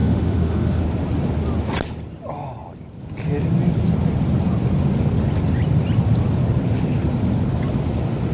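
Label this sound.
wind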